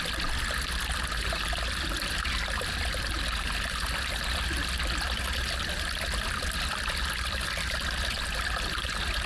Paper Dome, 桃米里 Nantou County - Flow sound
Frogs chirping, Flow sound, Insects called
Puli Township, 桃米巷52-12號, 18 April 2016, ~21:00